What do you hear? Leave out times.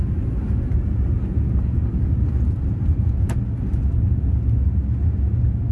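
Steady low rumble of engine and airframe noise inside the cabin of a Boeing 787-8 on the move.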